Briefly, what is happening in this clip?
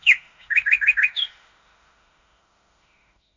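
Songbird chirping.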